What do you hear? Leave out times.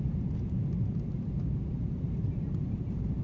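Steady low drone of an airliner cabin in flight, engine and air noise, with faint crinkling of aluminium foil being pulled off a meal tray.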